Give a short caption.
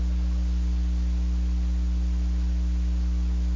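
Steady low electrical hum with a stack of overtones, unchanging throughout.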